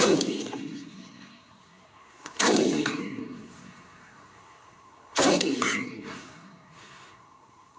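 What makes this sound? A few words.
rifle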